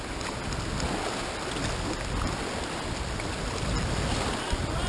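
Fast, high creek water rushing over a Class I–II riffle, a steady wash of moving water, with wind rumbling on the microphone underneath.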